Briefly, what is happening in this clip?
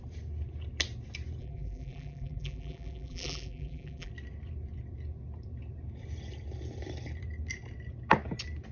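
Close-miked chewing of a mouthful of black bean noodles, with frequent wet mouth clicks and smacks scattered throughout, over a steady low hum.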